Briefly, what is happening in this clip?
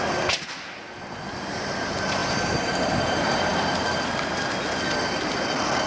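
A car transporter full of new Subaru Foresters burning, a steady rushing roar of the blaze broken by sharp explosions as the cars' tyres and fuel tanks burst.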